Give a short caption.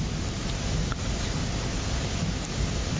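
A loud, steady hiss of noise with no tone or rhythm in it.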